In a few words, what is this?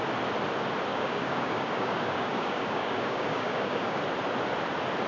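river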